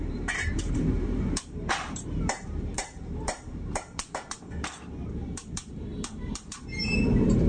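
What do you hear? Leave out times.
Hammer tapping thin sheet metal shaped into a cone over a steel anvil stake: many sharp, irregular metallic strikes, with the metal rattling and clinking as it is handled.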